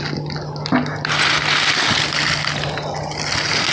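Dry leaves, grass and plant debris crunching and rustling, starting about a second in and carrying on as a dense crackle.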